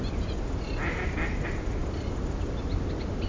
Soundscapes > Nature
Recorded that sound by myself with Recorder H1 Essential